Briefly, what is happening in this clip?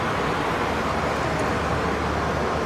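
Steady outdoor road-traffic noise.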